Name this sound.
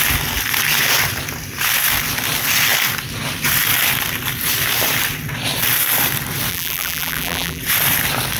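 footsteps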